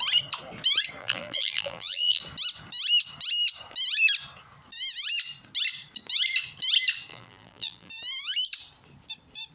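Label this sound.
squeaky toy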